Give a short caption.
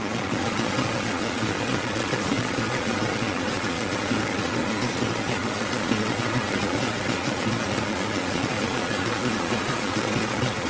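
Stand mixer running steadily, its wire whisk beating meringue in a metal bowl.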